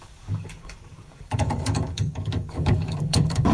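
Rapid ratchety clicking and rattling of a water heater's plumbing valve being turned by hand. It starts a little under one and a half seconds in, over a low steady hum.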